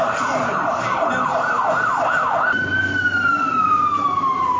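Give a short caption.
Emergency vehicle siren on the street: a fast yelp that slows.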